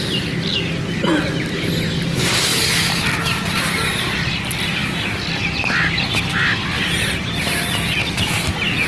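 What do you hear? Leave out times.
Birds chirping and calling, many short chirps over a faint outdoor hiss.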